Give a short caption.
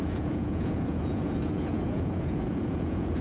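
Airbus A319 cabin noise on final approach and landing: a steady, loud rush of engines and airflow heard from inside the cabin.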